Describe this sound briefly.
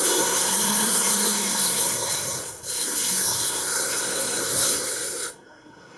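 Bench grinder's abrasive disc grinding steel as a wheel hub is pressed against it to cut away the old bearing race: a loud, steady grinding hiss.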